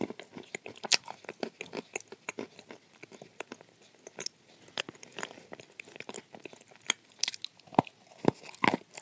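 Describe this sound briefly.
Biting and chewing a dry chunk of edible clay close to the microphone: many sharp crunches and crumbling crackles at an irregular pace.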